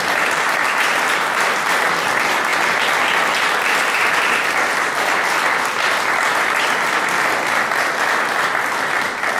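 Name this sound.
crowd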